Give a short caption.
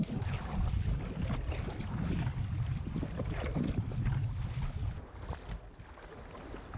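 River water rushing and splashing around an inflatable canoe running through a riffle, with wind buffeting the microphone.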